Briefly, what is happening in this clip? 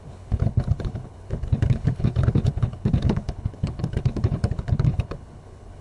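Typing on a computer keyboard.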